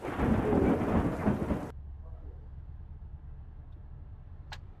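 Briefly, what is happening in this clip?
Steady hiss of rain on a stormy beach.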